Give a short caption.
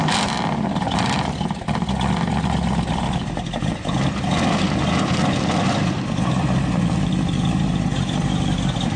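Drag-racing muscle-car V8s under full throttle down the strip, engine pitch climbing through the gears and fading as the car pulls away.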